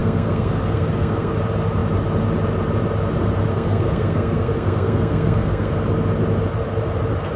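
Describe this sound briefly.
Class 43 HST diesel power car running as the train draws slowly into the platform.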